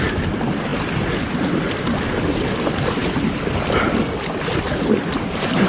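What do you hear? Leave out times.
Sea kayak being paddled through choppy, breaking water: a steady rush of water along the hull with frequent short splashes from the bow and paddle, and wind buffeting the microphone.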